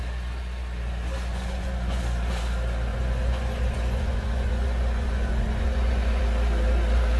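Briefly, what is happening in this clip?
Heavy diesel engines of a bulldozer and dump truck running steadily, with a few short clanks and squeaks.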